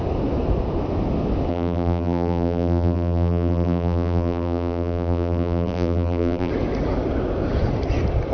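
Steady rush of turbulent tailwater pouring out below a hydroelectric dam with its generators running, mixed with wind buffeting the microphone. A few light clicks come near the end.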